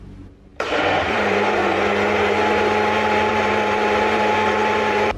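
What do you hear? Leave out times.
Personal blender blending strawberries, banana and vanilla milk into a smoothie.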